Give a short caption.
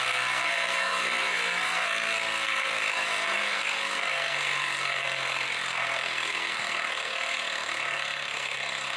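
Mavic Instant Drive 360 ratchet freehub of a Cosmic Pro Carbon Exalith rear wheel buzzing as the wheel coasts.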